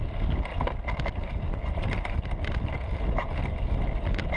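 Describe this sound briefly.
Mountain bike ridden over a dirt singletrack, heard from a camera on the seat post: a steady low rumble of wind on the microphone and tyres on the trail, with frequent clicks and rattles from the bike.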